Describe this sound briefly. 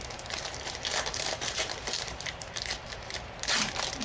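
Plastic wrapping of a sealed box of football trading cards crinkling and tearing as it is opened: irregular rustles and rips.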